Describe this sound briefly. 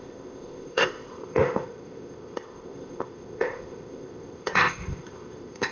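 Glassware being handled on a granite countertop: a glass jar and glass bowls knocking and clinking as they are moved and set down, with a metal spoon among them. About twenty separate sharp clinks.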